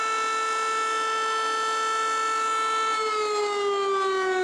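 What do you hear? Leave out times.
Fire station alarm siren on its mast, sounding the call-out alarm for the volunteer firefighters.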